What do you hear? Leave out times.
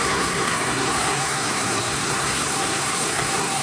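Small gasoline engine on a vacuum plate lifter running steadily at constant speed, driving the lifter's vacuum pump while it holds a heavy steel street plate.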